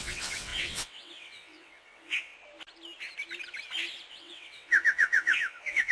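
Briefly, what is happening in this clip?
Bird chirps and twittering.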